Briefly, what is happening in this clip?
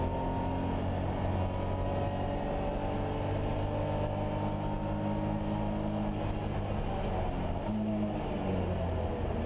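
BMW E30 race car's engine heard from inside the cabin at racing speed, its pitch climbing under acceleration and falling back several times as the driver shifts gear and lifts.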